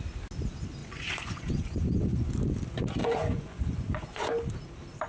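A metal ladle knocking and scraping against a large metal cooking pot, with a series of sharp clanks. Two of the knocks, about three seconds in and again about a second later, ring briefly.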